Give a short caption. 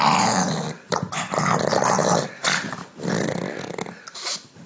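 Pug play-growling and snorting in repeated short bouts with brief pauses, with a few sharp clicks.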